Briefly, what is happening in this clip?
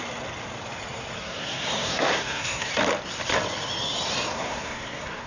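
Radio-controlled monster truck driving on concrete: its motor and gears whine, rising and falling as it speeds up and slows. Sharp knocks and clatters come throughout as it hits the wooden ramps and lands.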